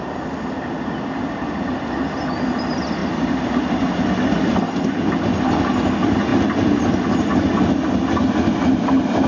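A Class 73 electro-diesel locomotive hauling a Network Rail test train approaches and runs past, getting steadily louder, with the wheels clattering rhythmically over rail joints in the second half as the coaches pass.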